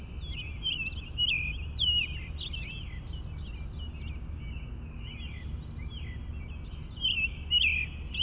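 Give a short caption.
Many small birds chirping in a busy, overlapping chorus of short, quick calls.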